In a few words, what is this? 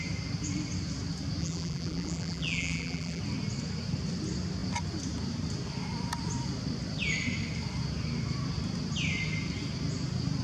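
bird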